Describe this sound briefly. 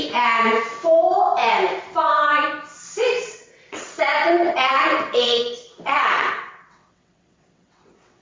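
Speech only: a woman's voice calling out the dance counts in short groups.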